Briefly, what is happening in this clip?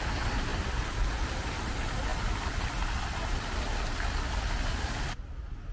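Water jets of a large public fountain spraying and splashing into the stone basin, a steady hiss, over a low rumble and the voices of people around the square.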